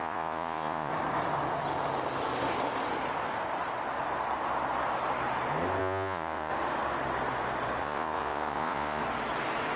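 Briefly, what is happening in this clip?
Jet airliner engines running at takeoff power on climb-out, a loud steady roar.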